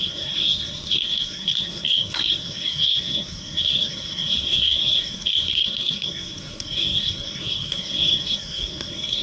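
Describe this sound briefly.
Dusk chorus of frogs and insects: rapid high-pitched chirps repeating without a break over a steady high hum. A twig campfire crackles and pops now and then.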